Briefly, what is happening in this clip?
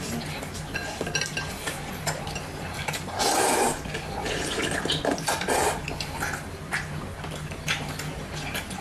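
Eating at the table: chopsticks clicking against bowls.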